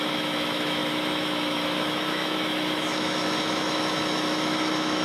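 Two-stroke Johnson/Evinrude outboard motor idling steadily at an even pitch.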